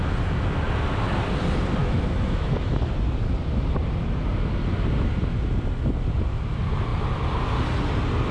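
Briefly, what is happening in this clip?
Wind rushing and buffeting over the microphone of a camera on a moving motorcycle, with the motorcycle's engine and road noise steady beneath it.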